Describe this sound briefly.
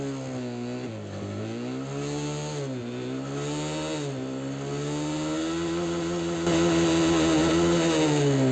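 TVS Raider 125's single-cylinder 125cc engine being revved through the gears on the main stand, rear wheel spinning free with no load. The engine note climbs and drops back at four upshifts.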